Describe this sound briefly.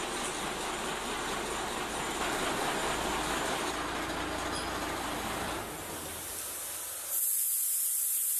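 International S1854 fire truck's engine running with a deep rumble and broad rushing noise, swelling louder for a moment before dropping away.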